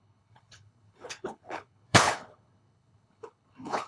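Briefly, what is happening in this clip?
Small latex balloons squeezed and twisted by hand.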